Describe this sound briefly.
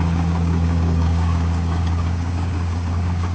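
Komatsu D51PX bulldozer's diesel engine running steadily as the machine works, its pitch dropping and rising a few times, with a few sharp metallic clanks.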